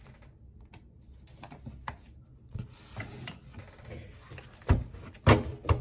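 A deck of tarot cards being handled and shuffled: dry rubbing and clicking, with a few louder knocks near the end.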